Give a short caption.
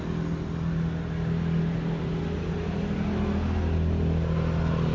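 A motor vehicle's engine running.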